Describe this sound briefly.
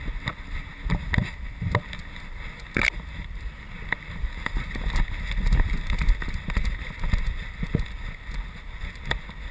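Rumbling and rubbing of a camera strapped to a golden retriever as the dog moves through dry grass and brush, with frequent sharp clicks and knocks from the jostled housing.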